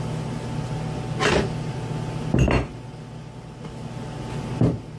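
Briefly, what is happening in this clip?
Sharp metallic knocks and clunks of aluminum bait-mold pieces being handled and set down on a workbench.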